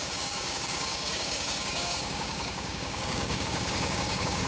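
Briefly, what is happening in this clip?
Homemade band sawmill running steadily, its blade sawing lengthwise through a teak log.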